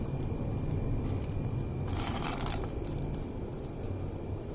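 Fingers picking chopped almond and pistachio slivers off a plate and sprinkling them: soft rustling and small clicks, with a louder scratchy rustle about one and a half seconds in.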